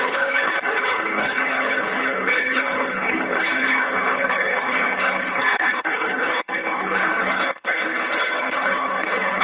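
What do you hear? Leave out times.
Full peal of the church bells of St. Dionysius, Oberbeuren: all the bells swinging and ringing together, their strokes overlapping in a dense, steady clangour.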